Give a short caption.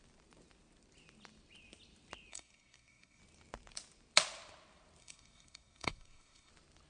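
Footsteps and twigs cracking as a person moves over a dry forest floor of needles, bracken and dead sticks.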